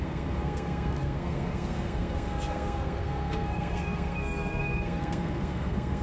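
Single-deck diesel bus engine heard from inside the passenger saloon, running with a steady low rumble and a faint steady whine above it.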